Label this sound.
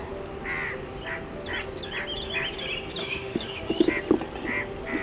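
bird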